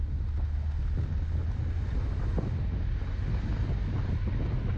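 Steady low rumble of a 4x4 driving along a snow-covered track, with wind buffeting the bonnet-mounted action camera's microphone.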